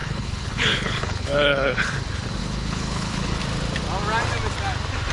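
Motor scooter running as it rides along, a steady low rumble, with short bursts of voices over it about a half, one and a half and four and a half seconds in.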